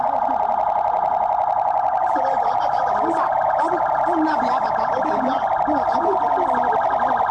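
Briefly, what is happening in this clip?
A loud, steady alarm-like buzzing tone that continues without a break.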